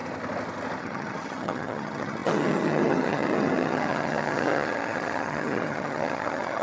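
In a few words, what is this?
motorcycle engine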